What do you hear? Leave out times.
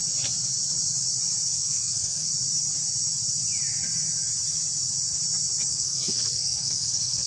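Insect chorus in the forest, a continuous high-pitched buzz that holds steady throughout, with a faint low hum beneath it.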